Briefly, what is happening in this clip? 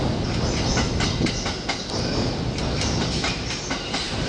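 E231 series electric commuter train running along the track, its wheels clattering over rail joints.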